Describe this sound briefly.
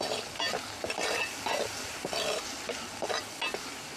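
Spatula stirring chilies, tomatoes and garlic frying in oil in a clay pot, with irregular clinks and knocks as it strikes the pot, over a faint sizzle. The knocking pauses briefly a few times.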